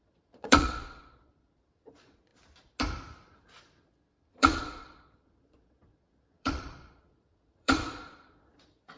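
Biltema click-type torque wrench releasing at its 40 Nm setting under the weight of a hanging canister of water: six sharp metallic clicks, each with a brief ring, the first the loudest and the last duller. The clicks show that the set torque has been reached.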